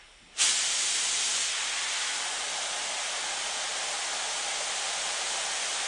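DeVilbiss SRi Pro touch-up spray gun triggered and spraying water, a loud steady hiss of compressed air and atomised mist. It starts about half a second in and cuts off sharply near the end.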